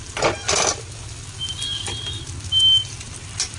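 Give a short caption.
Chopped onion, tomato and green chili frying in oil in a metal kadai with a steady sizzle, while a steel spoon scrapes and clicks against the pan as it stirs.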